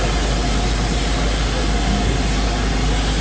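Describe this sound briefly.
Steady hiss and low hum around a standing steam locomotive and its train.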